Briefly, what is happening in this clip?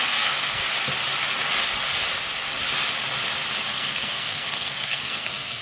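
Chile-marinated beef and pork steak strips sizzling and steaming on a hot steel comal over a wood fire, a loud hiss that starts abruptly as the meat hits the metal and slowly eases off.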